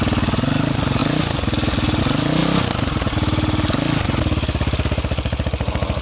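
Husqvarna SM 570 R's single-cylinder four-stroke engine revving up and down several times. About three and a half seconds in it drops to a steady idle with each beat clearly separate. The rider complains it won't pull.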